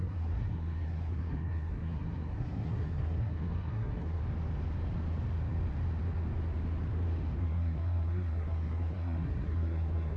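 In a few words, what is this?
motorcycle engine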